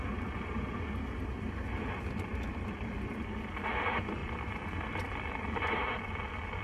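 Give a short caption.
Steady hiss and crackle of 27 MHz band noise from the speaker of a President Lincoln II+ CB radio, with no station coming through clearly, over the low rumble of the car on the road.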